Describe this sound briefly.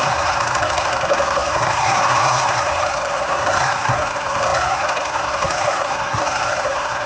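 Ural sidecar motorcycle's flat-twin engine running at low revs while it rolls slowly over rough grass.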